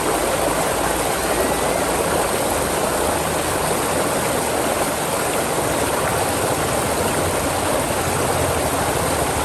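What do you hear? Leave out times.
Stream water rushing and gurgling over rocks, a steady, even flow.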